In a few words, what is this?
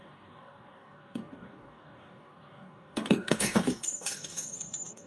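glass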